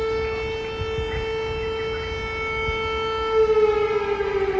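Air-raid siren sounding one held tone, which begins to slide slowly down in pitch about three and a half seconds in.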